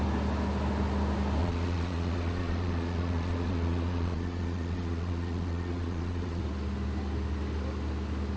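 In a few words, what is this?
construction machinery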